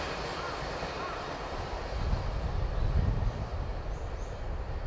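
Low rumble of a locomotive-hauled train of old-type passenger coaches behind an EF81 electric locomotive, fading away into the distance after it has passed.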